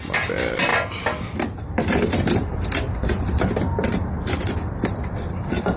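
Light, irregular clicks and scrapes of a cut sheet-metal patch being handled and pressed into place against a rusted-out truck quarter panel. There is no tool running.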